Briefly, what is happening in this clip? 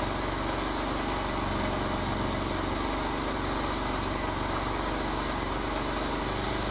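Chainsaw mill's engine running steadily at a constant speed.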